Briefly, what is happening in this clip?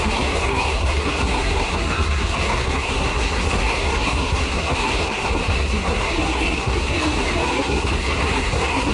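Electric-hauled Indian passenger express train approaching and running through a station at speed.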